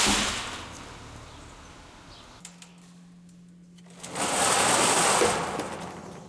Make Noise Listening Exercises Reel 1
Formatted for use in the Make Noise Morphagene.
acousmatic, field-recording, mgreel, morphagene